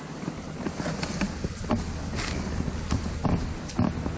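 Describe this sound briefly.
An Airedale Terrier puppy nosing and bumping at the camera right by the microphone.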